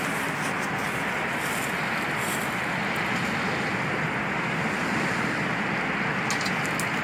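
Jeep Wrangler engine running low and steady as the Jeep crawls down a muddy trail, an even rumble with no revving.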